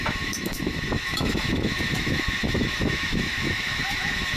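Scattered light clicks and knocks as a small sheet-metal plate and a pointed hand scriber are handled and worked, over a faint steady high hum.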